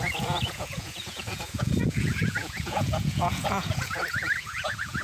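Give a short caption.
A flock of young domestic grey geese calling over and over with short honks and peeps as they swim.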